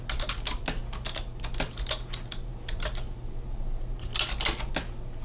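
Typing on a computer keyboard: a fast run of keystrokes, then scattered taps and a short pause, then another quick cluster about four and a half seconds in. A faint steady low hum sits underneath.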